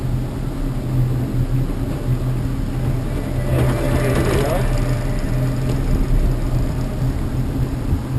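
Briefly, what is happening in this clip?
Bicycle riding along a city street: a steady low rumble of tyres and road vibration through the bike-mounted camera, with wind noise on the microphone and a few knocks from bumps in the road.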